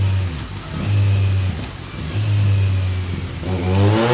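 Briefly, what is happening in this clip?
Kawasaki Z900's 948 cc inline-four engine through a Delkevic X-Oval titanium silencer on a full de-cat exhaust system, revved while stationary. It opens with a few quick throttle blips, settles to a steady idle.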